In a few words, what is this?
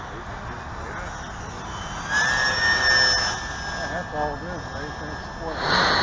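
RC airplane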